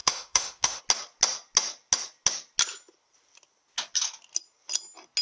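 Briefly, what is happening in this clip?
Hammer striking a bush driver to knock the old bushing out of a cast iron Powerglide's rear-band drum. A few light taps come first.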